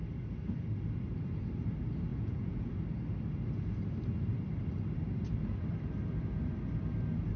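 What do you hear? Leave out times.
Steady roar of jet engine and airflow noise heard inside the cabin of a Boeing 737-800 descending on approach with its flaps extended.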